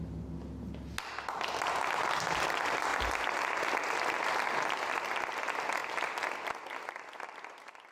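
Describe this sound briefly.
The percussion ensemble's final low note ringing and dying away.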